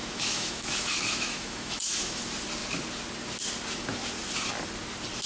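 Hands kneading soft, oiled naan dough in a bowl: quiet squishing and rustling, with four sharper squishes spaced a little under two seconds apart.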